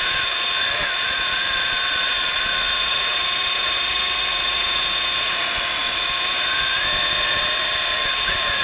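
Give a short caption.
MJX F45 electric RC helicopter's motor and rotor whining steadily, heard close up from on board.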